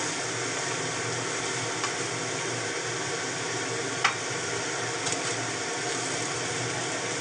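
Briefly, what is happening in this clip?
Chopped cabbage stir-frying in a wok, a steady sizzle with now and then a knock of the utensil against the pan.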